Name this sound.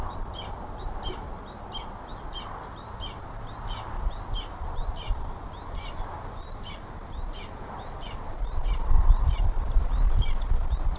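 bird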